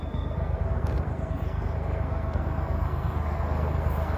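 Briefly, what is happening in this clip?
Distant approach of an eight-car Class 317 electric multiple unit: a low steady rumble.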